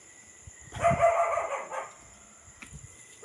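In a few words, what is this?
dog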